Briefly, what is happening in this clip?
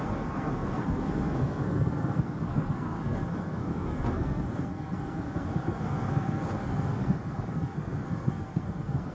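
Steady, rough rumbling noise of Space Shuttle Atlantis climbing under its solid rocket boosters and main engines.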